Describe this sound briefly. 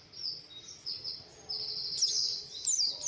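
White-eye (pleci) singing: rapid, high-pitched twittering chirps and trills in long bursts with short pauses.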